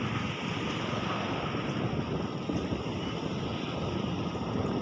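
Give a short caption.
Steady running noise of a moving road vehicle: engine and wind rushing over the microphone.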